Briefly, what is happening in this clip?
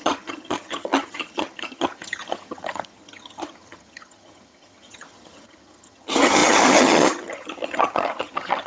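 Close-up eating sounds: rapid crisp crunching of chonggak (ponytail radish) kimchi being chewed.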